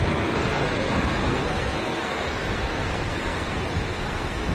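Steady noise of small waves breaking and washing up a sandy beach.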